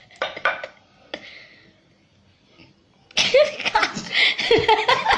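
A toddler's voice: a few short breathy noises, then from about halfway through a loud run of vocalizing whose pitch bends up and down, mixed with sharp clicks.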